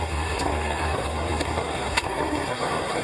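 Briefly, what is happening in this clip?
Go-kart powered by a Triumph 955cc fuel-injected inline-three motorcycle engine, running under way with the revs rising and falling.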